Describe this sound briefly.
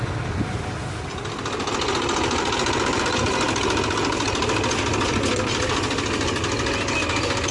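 Combine harvester's diesel engine running steadily.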